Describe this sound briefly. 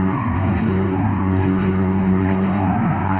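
Insects chirping, a high steady trill dotted with quick ticks, over a steady low hum.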